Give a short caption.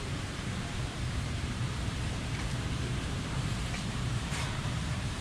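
Steady rushing noise with a heavy low rumble, even throughout: the background roar of a large store's interior as picked up by a handheld camera's microphone.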